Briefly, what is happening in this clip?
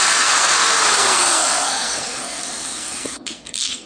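Craftsman 8-amp corded drill boring up into the ceiling, running steadily at one pitch, stopping for a moment, starting again and winding down.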